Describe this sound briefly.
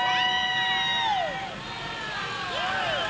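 Converted school bus's engine idling, under excited shouting and cheering from a small crowd.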